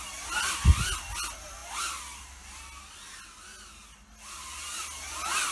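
Happymodel Mobula 8 brushless whoop drone in flight, its ducted four-blade propellers whining in a pitch that rises and falls with the throttle. Two sharp thumps, about half a second in and near the end.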